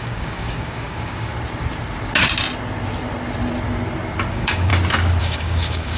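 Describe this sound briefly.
Scattered sharp metallic clinks and taps of a screwdriver and screws against a laser printer's sheet-steel chassis as a side-plate screw is undone.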